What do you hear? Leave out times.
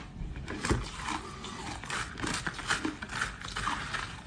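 Crushed ice being bitten and chewed close to the mouth.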